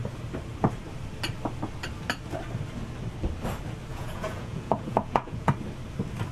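A serving spoon clinking and knocking against a steel mixing bowl and small ceramic bowls as food is dished out. The clinks are irregular, with a quick run of them about four and a half seconds in.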